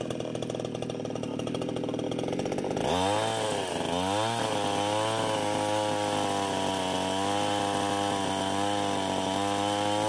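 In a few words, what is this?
chainsaw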